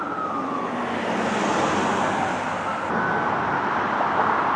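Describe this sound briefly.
Police car siren wailing, slowly sweeping up and down in pitch.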